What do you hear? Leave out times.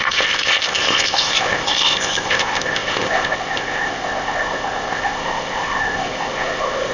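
Plastic hair-colour bottles and packets being set down and shuffled on a hard counter.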